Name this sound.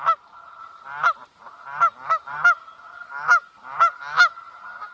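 goose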